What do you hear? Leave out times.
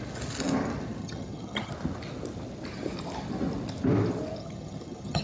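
A boy eating a bite of French toast off a metal fork.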